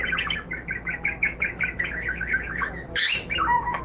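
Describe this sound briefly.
A budgerigar warbling: a long run of rapid chattering chirps, clicks and short squawks.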